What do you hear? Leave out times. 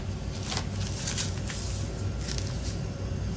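Hands handling shrink-wrapped plastic CD cases on crinkled paper: faint rustling of the cellophane wrap and light plastic clicks as the cases are moved and turned.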